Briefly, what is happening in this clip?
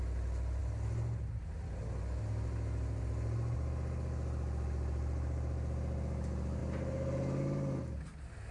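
Pickup truck engine revving hard under load during a tow-strap pull of a truck stuck in sand.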